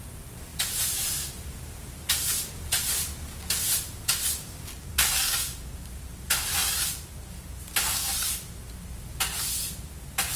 Sound effects > Objects / House appliances
Broom sweeps on tile floor, starts softly but then makes continuous sweeping motions.